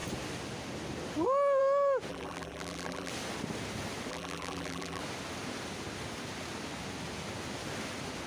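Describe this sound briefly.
Storm wind and heavy rain lashing a tent, a steady rushing noise with wind buffeting the microphone.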